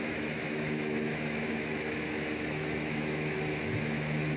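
Steady room hum with an even hiss underneath, like a running fan or other household appliance; nothing else stands out.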